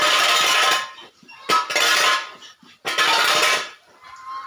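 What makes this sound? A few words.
shovel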